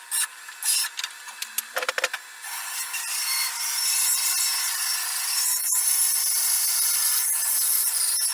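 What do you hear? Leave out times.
HAIS band saw cutting a block of wood.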